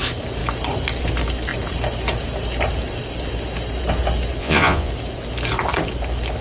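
A silicone spatula stirs thick, bubbling grits with butter and heavy cream in a metal saucepan, giving soft wet squishing, with a few sharper clicks against the pot. A steady low hum lies underneath.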